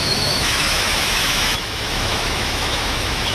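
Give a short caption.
Heavy rain falling steadily on a road, a continuous hiss with a low rumble underneath.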